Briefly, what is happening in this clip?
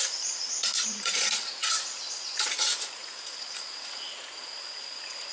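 Birds chirping over a steady, high-pitched insect drone.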